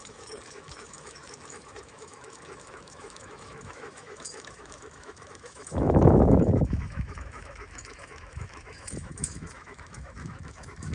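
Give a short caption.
Dogs panting as they walk on leash, with light clicks and jingles from their chain collars.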